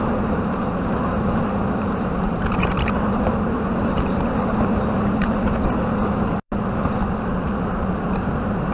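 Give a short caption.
JCB 55Z mini excavator's diesel engine running steadily with a strong low hum while it works.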